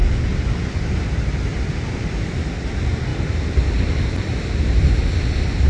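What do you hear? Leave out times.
Sea surf washing and breaking around a rocky outcrop.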